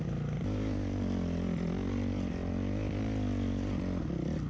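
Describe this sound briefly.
Dirt bike engines running under heavy load through deep snow, the pitch rising and falling with the throttle.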